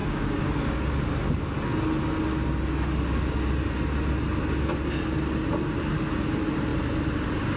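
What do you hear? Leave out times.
Diesel engines of several hydraulic excavators running hard together, a steady loud roar whose pitch rises and falls as the machines work.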